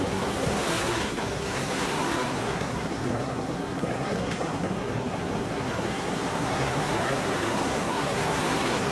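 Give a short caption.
Ocean surf.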